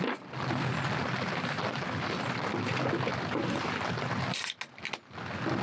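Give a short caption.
Steady patter of rain under two beer cans being handled on a wooden table.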